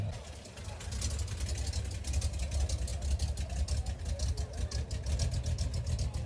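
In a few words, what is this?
car engine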